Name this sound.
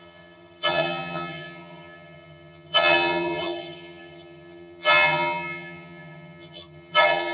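church bell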